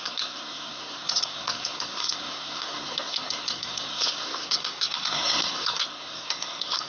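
Typing on a computer keyboard: irregular runs of short, sharp keystroke clicks with brief pauses between them.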